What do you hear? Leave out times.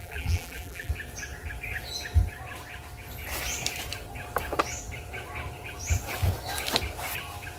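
Soft scrapes and a few light taps of a hand trowel scooping potting soil, under a faint, rapid, even chirping and a thin steady hum.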